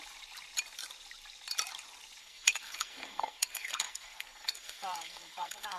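Spoon stirring in a bowl, mixing sugar into a sauce, with light irregular clinks and taps against the bowl. Near the end a person's voice is heard briefly and quietly.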